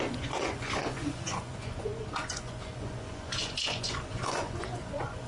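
A dog working a kibble-dispensing treat ball: faint, irregular crunches and clicks of dry kibble, louder just before four seconds in.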